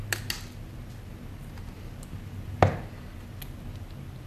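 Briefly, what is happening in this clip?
Scattered small clicks and taps from handling a Sony Xperia Z5's cracked display and frame by hand.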